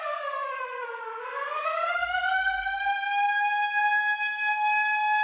Sound effects > Other
Thai siren from a funeral
recorded october 20 2025
alarm, bangkok, eas, recording, siren, thai, thailand